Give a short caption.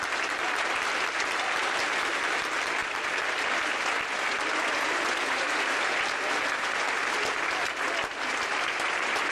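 Theatre audience applauding steadily, a dense, even clapping that neither builds nor fades.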